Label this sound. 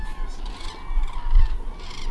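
bird flock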